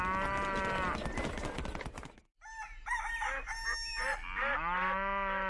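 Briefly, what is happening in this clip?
Farmyard animal sounds.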